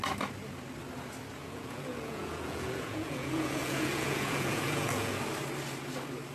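A metal spoon clinks twice against a metal bowl while scooping rice, just under half a second in. Under it runs a steady low hum that swells for a few seconds midway.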